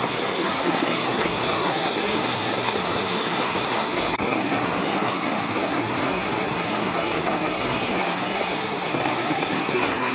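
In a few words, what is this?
rushing water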